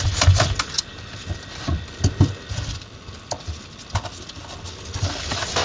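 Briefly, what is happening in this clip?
Laptop disassembly handling sounds: scattered sharp clicks and taps of a thin pry tool against the plastic case and motherboard.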